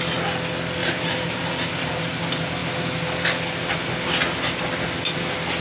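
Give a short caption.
Metal spoon stirring and scraping thick tomato masala in a steel kadai, with irregular sharp clicks and taps of the spoon against the pan, over a faint steady hum.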